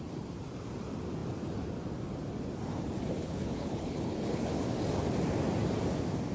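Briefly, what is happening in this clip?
Small ocean surf breaking and washing over a shallow beach.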